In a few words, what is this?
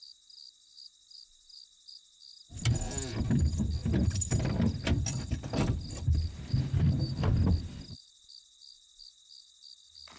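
crickets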